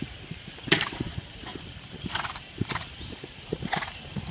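Horse cantering on soft arena footing: a rolling run of dull hoofbeat thuds, with four or five short breathy blows from the horse in time with its stride.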